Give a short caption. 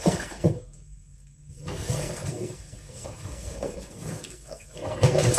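Small clicks, snips and rustles of side cutters cutting the thread lacing on a radiometer's wire bundle.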